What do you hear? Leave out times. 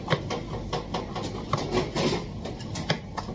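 Kitchen knife chopping bell peppers into strips on a plastic cutting board: a fast run of short knocks of the blade against the board, with slight pauses between bursts.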